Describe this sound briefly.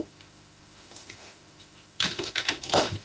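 Plastic pieces of a taken-apart 3x3 Rubik's cube clicking and clattering as they are picked up and pushed back into place on the cube, in quick runs of clicks with short pauses between them.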